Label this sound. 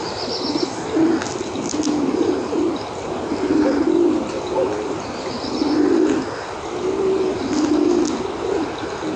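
pigeon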